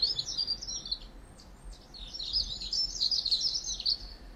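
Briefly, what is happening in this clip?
Small songbirds calling.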